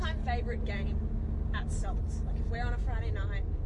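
Steady low rumble of a moving car heard from inside the cabin, under two women talking.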